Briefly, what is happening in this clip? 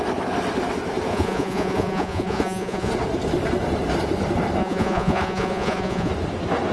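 Electric heritage streetcar running on its rails.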